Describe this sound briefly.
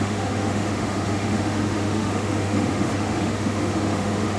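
Heat shrink tunnel of a shrink wrapping machine running, with its blowers and mesh chain conveyor: a steady mechanical drone with a strong low hum.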